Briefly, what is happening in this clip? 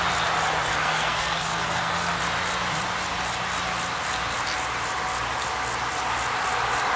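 Steam locomotive C58 working as it approaches from afar.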